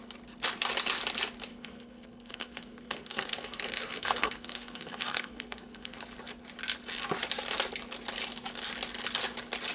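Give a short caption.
Plastic snack wrapper of a chocolate coconut cookie being handled and crumpled.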